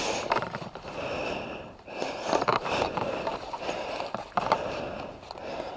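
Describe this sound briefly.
Ski boot buckles being tightened by gloved hands: a few sharp clicks among irregular scraping and rustling of gloves, boot shells and snow.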